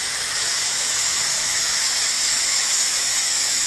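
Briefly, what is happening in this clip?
Small waterfall splashing down a rock face into a stream, a steady rush of water.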